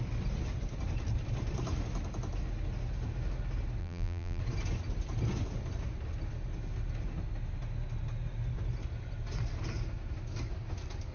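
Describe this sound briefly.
Low, steady rumble of a vehicle in motion.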